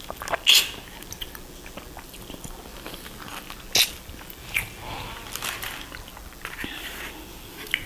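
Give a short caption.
Close-miked biting into and chewing juicy pink grapefruit wedges, with wet mouth sounds between the bites.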